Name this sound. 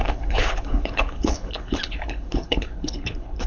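eating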